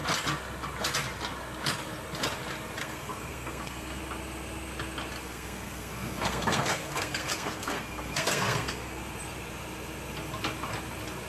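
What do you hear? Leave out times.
Crawler mini excavator's diesel engine running steadily while its steel bucket digs into a rocky ditch, stones knocking and scraping against the bucket now and then.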